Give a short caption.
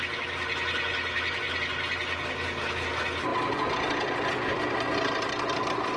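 Drill press motor starting with a sharp click and running steadily as a large reamer turns in a hole in a steel planter row-unit plate, lubricated with cutting oil.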